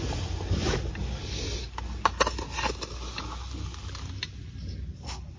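Fabric rustling, then a small plastic tub of instant coffee being handled, with a spoon scooping and clicking against the plastic in a series of sharp ticks from about one and a half seconds in.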